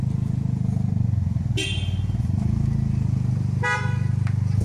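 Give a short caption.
Toyota Celica GT-Four's turbocharged four-cylinder engine idling through a large-bore tailpipe, loud and steady close to the pipe.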